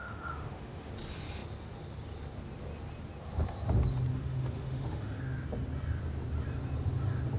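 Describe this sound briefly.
Insects chirring steadily and high-pitched in the trees, with several short swishes of fly line as the rod is false-cast.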